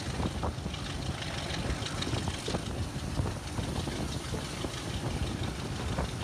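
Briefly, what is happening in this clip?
Heritage diesel locomotive running under power, heard from an open window of the moving train, with wind on the microphone and wheels on the rails.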